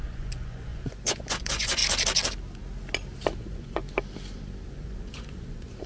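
Quick scraping strokes of a ferro rod and its striker worked over dry bark tinder in an attempt to light a fire: a fast run of strokes about a second in, then a few single scrapes and clicks.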